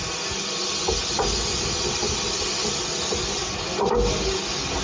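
Peckett industrial steam locomotive letting off steam in a steady loud hiss, with a few short metallic clanks, the loudest about three and a half seconds in.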